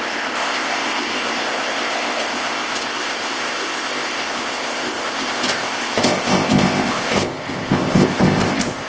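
Stream rushing over rocks, a steady even hiss. From about five and a half seconds in, louder irregular knocks and rustling join it.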